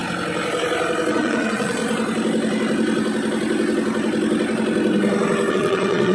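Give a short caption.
Road roller's engine running with an even pulse.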